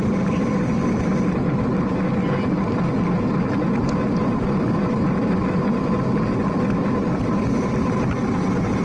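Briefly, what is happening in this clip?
Steady rush of wind and road noise on a bike-mounted camera as a road bike is ridden at about 24 to 26 mph.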